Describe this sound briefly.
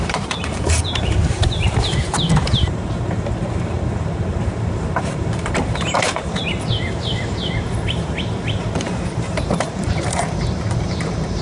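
Scattered knocks, thumps and rustles from climbing about a wooden backyard play set and gripping its monkey bars, with the phone being handled, over a steady low rumble. Birds chirp in short quick runs of notes several times.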